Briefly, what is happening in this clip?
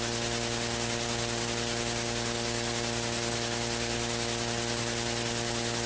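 Steady electrical mains hum with an even layer of hiss, unchanging: the noise floor of the audio feed, with no other sound above it.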